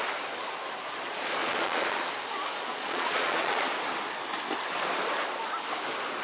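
Small lake waves breaking and washing onto a sandy shore, surging about every two seconds. A splash from someone wading is heard near the start.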